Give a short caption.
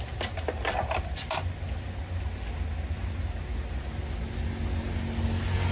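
Road traffic sound, most likely a broadcast playing through a small speaker driven by a repaired car power amplifier under test.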